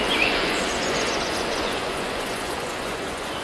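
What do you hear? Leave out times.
Outdoor nature ambience: a steady rushing noise with scattered bird chirps, opening with a run of sharp clicks.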